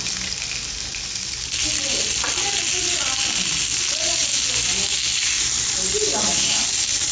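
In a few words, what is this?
sizzling food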